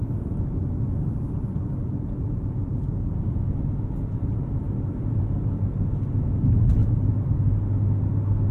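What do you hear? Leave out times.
Inside the cabin of a 2020 Maserati Levante GranSport cruising, its twin-turbo V6 humming under steady road and tyre rumble, heard through in-ear binaural microphones.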